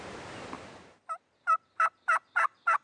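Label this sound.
turkey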